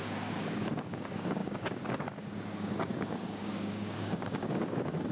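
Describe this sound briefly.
Motorboat running at speed: a steady low engine drone under the loud rush of wind on the microphone and water, with a few sharp knocks.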